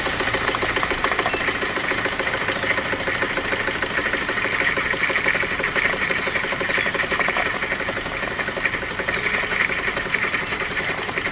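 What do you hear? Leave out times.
Wilesco D-18 toy steam engine running fast.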